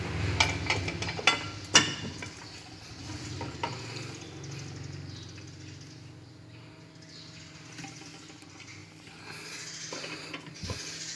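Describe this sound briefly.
Metal clicks, clanks and rattles from an antique charcoal iron being handled, as its loose handle is swung back and forth and its hinged lid is worked.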